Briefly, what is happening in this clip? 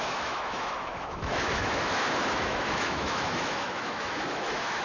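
Storm-force cyclone wind blowing hard and buffeting the microphone.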